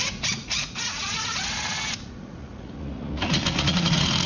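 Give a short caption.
Cordless impact driver backing out the 13 mm bolts of an outboard lower unit's water pump housing. It runs in four separate bursts of rapid hammering with a motor whine, and the third burst is the longest.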